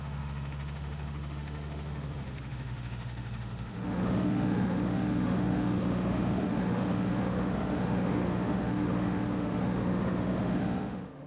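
Magni gyrocopter's engine and pusher propeller droning steadily as it flies past. About three and a half seconds in, the sound cuts to a much louder onboard recording of the engine and propeller drone with a dense rush of air. It drops back sharply just before the end.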